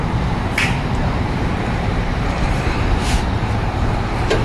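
Steady low outdoor rumble, with two brief soft rustles of a hand stroking a cat's fur close to the phone's microphone and a sharp click near the end. The cat makes no sound.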